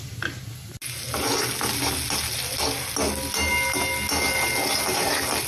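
Chopped capsicum and garlic sizzling in a metal kadai while a metal spoon stirs them, with repeated sharp clinks and scrapes of the spoon against the pan. It starts about a second in; before that there are only a few light clicks.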